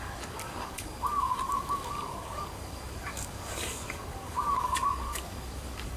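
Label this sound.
bird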